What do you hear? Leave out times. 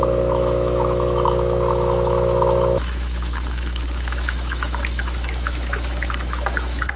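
Breville Barista Express espresso machine's vibratory pump pulling a shot.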